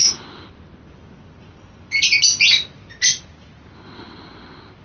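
Small curly-coated dog snoring in its sleep: short, high-pitched rasping snorts in two clusters about two and a half seconds apart, one breath to each cluster, with a fainter breath near the end.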